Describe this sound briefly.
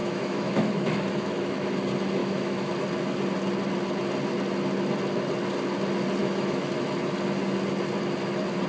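Bandit 1890 drum wood chipper running steadily with nothing being fed: the engine and spinning drum make an even, unchanging drone.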